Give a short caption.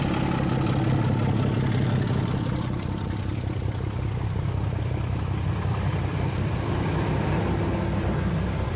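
Class 749 'Bardotka' diesel locomotive 749 247-3 with no exhaust silencer, pulling away from a standstill under power: its six-cylinder ČKD diesel runs loud and unmuffled.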